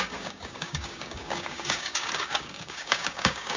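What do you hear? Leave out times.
Latex 260 modelling balloon (Sempertex) rubbing and squeaking under the fingers as it is squeezed and twisted into a flower petal: a run of irregular crackles and squeaks.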